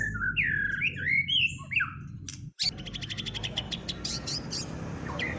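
Caged songbirds singing: rich whistled phrases with sliding notes, then, after a brief break about halfway, fast repeated chirps and trills.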